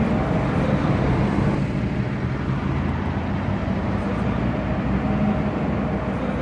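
A steady low rumble, with no clear events in it.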